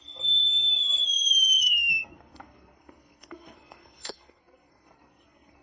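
A loud herding whistle: a short blast, then a long note that falls in pitch at its end. A sharp click follows about two seconds later.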